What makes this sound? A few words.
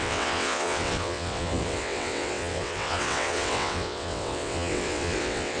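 water waves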